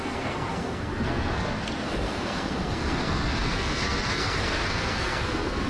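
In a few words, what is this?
ocean waves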